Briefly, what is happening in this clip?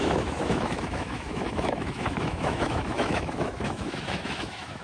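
A sled sliding fast down a snowy hill, its base scraping and hissing over packed snow with bumpy crackles, and wind buffeting the microphone.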